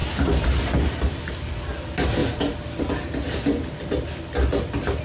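Stir-fry of bok choy, carrots and shrimp being stirred with a wooden spoon in a stainless steel pot, with faint sizzling and scattered clicks and knocks of utensils against the pots; one sharper knock about halfway through. A fork clinks in a small pot of soaking noodles.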